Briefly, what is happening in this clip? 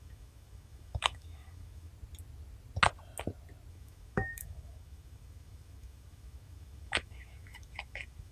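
Sharp plastic clicks and taps from a small glitter-filled cosmetic bottle being handled and its screw cap twisted, a handful of separate clicks at uneven intervals.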